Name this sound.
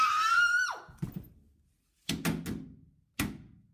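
scream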